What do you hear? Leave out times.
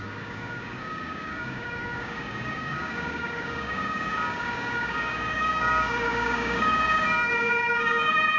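German two-tone emergency sirens (Martinshorn) of fire engines answering a call, alternating between two pitches and growing steadily louder as the vehicles approach, over road traffic noise.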